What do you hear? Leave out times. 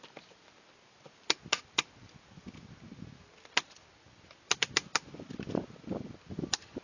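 Carpentry work on a house wall: sharp knocks and clicks at irregular intervals, some loud, with a few short spells of hiss and some duller thuds.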